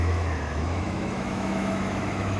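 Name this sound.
garbage truck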